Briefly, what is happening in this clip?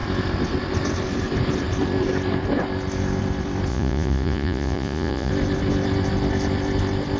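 Motorcycle engine running at a steady cruising speed, with wind and road noise.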